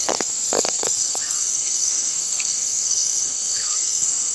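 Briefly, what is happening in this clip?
Steady high-pitched chorus of crickets and other insects on the forest floor.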